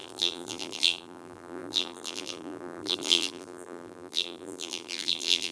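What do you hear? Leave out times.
Sparrows chirping and chattering: many short, repeated chirps in quick, irregular strings, in the chatter typical of house sparrows.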